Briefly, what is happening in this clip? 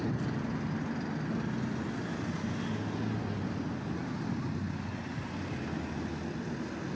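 Steady street ambience: road traffic noise running throughout, with faint, indistinct voices.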